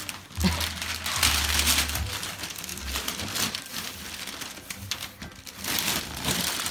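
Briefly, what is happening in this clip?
Gift wrapping paper rustling, tearing and crumpling as a present is unwrapped.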